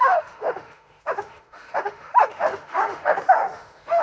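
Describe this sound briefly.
Airedale terriers barking at a black bear they have treed: rapid, repeated barks in quick runs with brief pauses.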